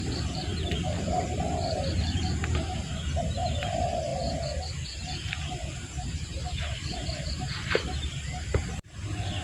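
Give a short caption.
Small birds chirping and trilling on and off.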